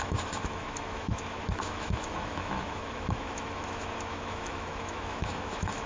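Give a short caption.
Irregular, scattered knocks and clicks, about nine in all.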